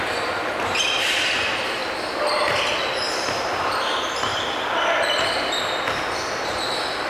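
Basketball game sounds on a hardwood gym court: a ball bouncing and sneakers squeaking in many short, high squeaks, with occasional player shouts echoing in the hall.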